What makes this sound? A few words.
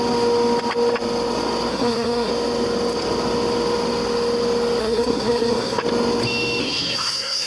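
table saw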